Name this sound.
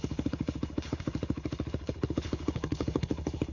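quad engine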